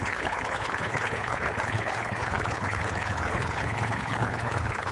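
A large crowd applauding steadily, many hands clapping at once.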